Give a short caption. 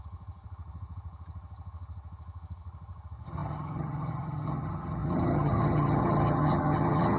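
Small 18 hp Duromax gasoline engine in a repowered Farmall H tractor, running steadily as the tractor mows with a bush hog in tow.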